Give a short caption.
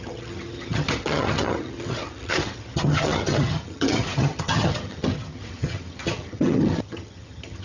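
Knocks, bumps and clatter of an old weathered wooden porch swing being carried, set down on a wooden workbench and handled: irregular bursts of wood-on-wood knocks with quieter stretches between.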